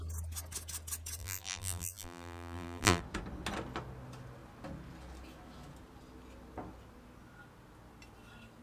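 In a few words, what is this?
sandblaster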